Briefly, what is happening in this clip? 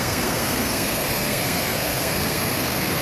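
A river in full flood pouring through rapids and over falls: a steady, unbroken rush of churning water.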